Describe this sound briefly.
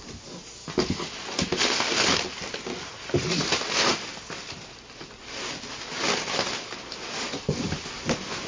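Irregular clicks, knocks and rustling of things being handled, spread unevenly through the stretch.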